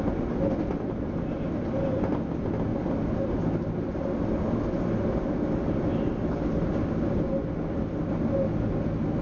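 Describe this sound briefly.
Running noise of a Toei 5300 series commuter train heard inside the passenger car: a steady rumble of wheels on rail and traction equipment.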